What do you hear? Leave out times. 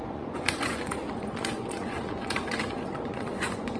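Crunchy imo kenpi (fried candied sweet-potato sticks) being chewed, with a plastic snack bag crinkling as a hand reaches in for more. The crackles come in short clusters, several times over.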